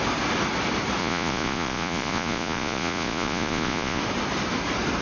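Freight train of covered hopper wagons rolling past, a steady loud noise of wheels on rails.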